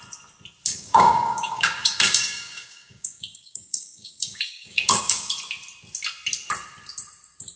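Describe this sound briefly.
Water dripping in a cave: single drops falling into a pool at irregular intervals, each with an echoing tail.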